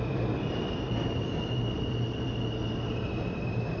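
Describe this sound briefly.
New York City subway trains moving in an underground station: a steady rumble of wheels on rail.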